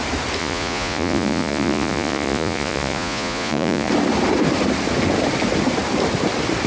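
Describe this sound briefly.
Heavy rain falling steadily, with thunder rumbling.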